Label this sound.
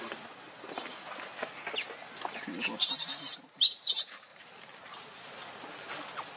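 monkey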